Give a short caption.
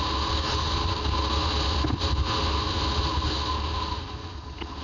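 Royal Enfield Himalayan's single-cylinder engine running under way, heard from the bike itself, rising and falling as the throttle opens and closes.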